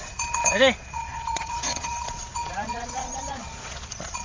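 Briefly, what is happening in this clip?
Farm animals calling in an open field.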